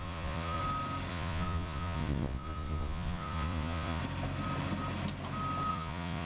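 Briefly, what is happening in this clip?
Caterpillar 336EL track excavator's diesel engine running steadily as the boom and bucket are raised and lowered.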